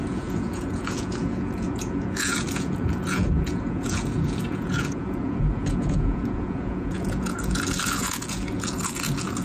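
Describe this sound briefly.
Crispy Korean fried chicken being bitten and chewed close to the microphone: scattered crisp crunches over a steady low background hum.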